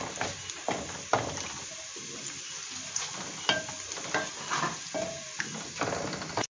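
A spoon stirring beef stew in a metal pot, scraping the pot in repeated strokes about twice a second, over a steady sizzle of the stew cooking on the stove. It stops suddenly near the end.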